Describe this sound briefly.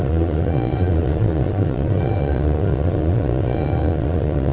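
Westinghouse traction elevator, modernized by Schindler, heard from inside the cab as it climbs steadily between floors: an even low hum and rumble of car travel.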